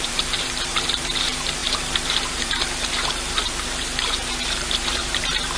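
Young male lion lapping water, a quick run of small wet clicks and splashes, a few a second, over a faint steady hum.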